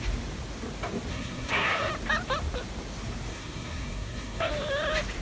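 A Siamese cat meowing faintly twice: a drawn-out call about one and a half seconds in with a short extra note after it, and another held call about four and a half seconds in.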